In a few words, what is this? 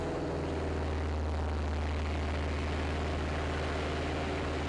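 paramotor engine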